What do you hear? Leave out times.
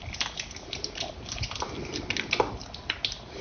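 Soapy, lathered hands rubbing, wringing and squishing together close to the microphone.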